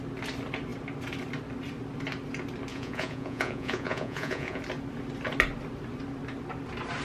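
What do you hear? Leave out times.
Butter sticks being unwrapped and handled: paper wrappers and a plastic bag rustling and crinkling, with scattered light clicks and a few sharper knocks against glass bowls. A steady low hum runs underneath.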